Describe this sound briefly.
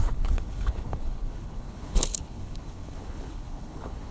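Feed pellets fired from a bait catapult: a few short sharp snaps and light patters as the pouch is released and the pellets land in the lake.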